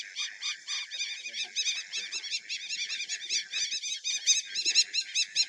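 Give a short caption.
A continuous chorus of rapid, high-pitched pulsing animal calls.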